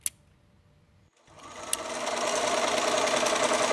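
A single sharp click, then a sewing machine starts stitching about one and a half seconds in, its rapid steady running swelling up quickly and holding.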